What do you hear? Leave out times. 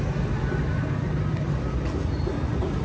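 Road traffic: a motor vehicle's engine and road noise running steadily close by.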